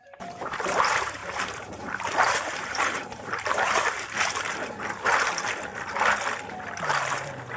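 Shallow stream water splashing and sloshing in repeated surges as a mud-filled mesh net is swished back and forth by hand to rinse the mud out of it.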